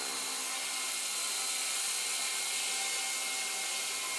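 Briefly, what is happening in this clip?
Devil 420 electric RC helicopter hovering low: a steady whine of its electric motor, gears and spinning rotors.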